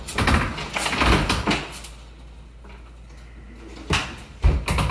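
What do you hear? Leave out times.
Frigidaire Professional wall oven's metal body sliding and scraping out of its cabinet opening.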